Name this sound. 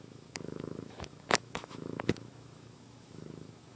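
cat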